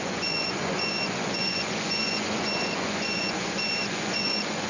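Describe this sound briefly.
A remote-controlled aircraft in flight, heard from its onboard camera: the motors and propellers make a steady whir with a constant high whine.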